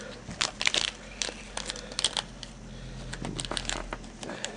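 Plastic packaging crinkling and crackling in irregular small bursts as it is handled, likely the wrapping around a replacement mobile-phone LCD being opened.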